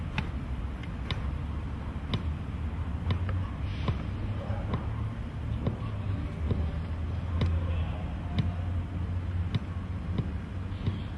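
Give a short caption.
A soccer ball being juggled on the foot.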